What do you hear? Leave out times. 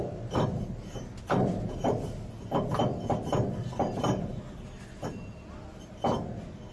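Irregular clinks and knocks of metal parts handled by hand at the ram assembly of a Schwing Stetter SP-1807 concrete pump during a ram change.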